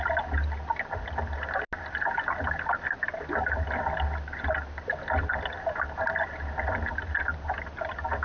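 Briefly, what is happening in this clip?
Choppy lake water splashing and gurgling against the hull of a wooden rowboat under way, with frequent small slaps and a low rumble that comes and goes.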